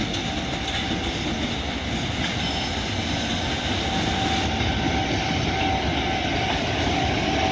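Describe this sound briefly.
A container freight train hauled by a JR Freight EF510 electric locomotive rolls past, its wheels rumbling and clattering over the rails.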